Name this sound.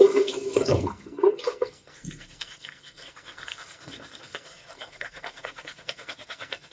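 shaving brush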